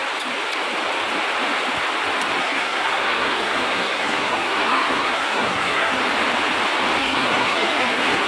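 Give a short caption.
Heavy rain falling, a steady rushing hiss that grows slowly louder.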